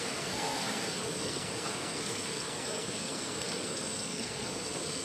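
Steady chorus of crickets and other insects, faint: a continuous high trill with softer repeated chirps just below it.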